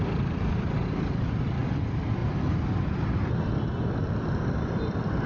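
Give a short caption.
Dense rush-hour street traffic of motorbikes and cars running past, with a steady engine and tyre din and short repeated horn beeps now and then.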